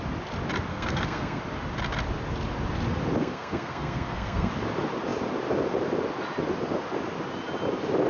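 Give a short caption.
City street traffic noise with indistinct voices of people talking.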